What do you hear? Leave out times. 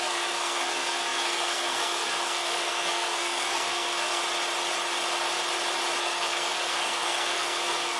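Bench-top table saw running steadily on one pitch while timber is ripped to width.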